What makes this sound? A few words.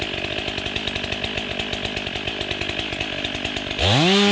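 chainsaw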